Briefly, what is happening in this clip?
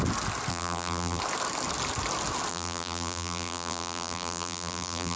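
Heavy rain pouring steadily, a dense even hiss of falling water, with scattered low thuds.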